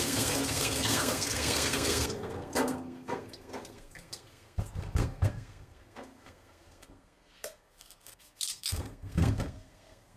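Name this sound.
kitchen tap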